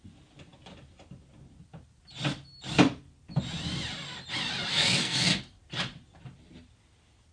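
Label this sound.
cordless drill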